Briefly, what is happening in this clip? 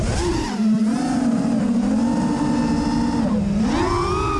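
Small FPV racing quadcopter (QAV210 with DYS 2205 2300kv brushless motors and three-blade 5-inch props) flying, its motor and propeller whine rising and falling in pitch over and over with the throttle.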